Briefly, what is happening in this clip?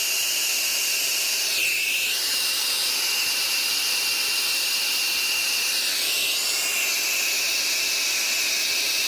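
Brazing torch flame hissing steadily as it heats a copper fitting joint, with a steady high whistle running through the hiss. The sound shifts briefly a few times.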